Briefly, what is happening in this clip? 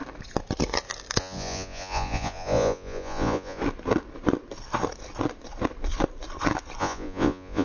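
Shaved ice being bitten and chewed: many quick, crisp crunches and crackles of the frozen ice, one after another.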